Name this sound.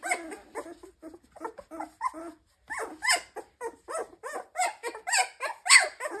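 puppy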